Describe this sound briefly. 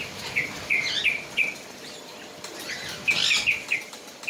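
Parakeets chirping.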